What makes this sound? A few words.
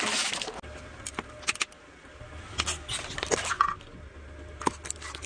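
car tyre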